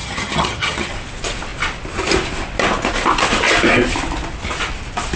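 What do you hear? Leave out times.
Paper and cardboard handling.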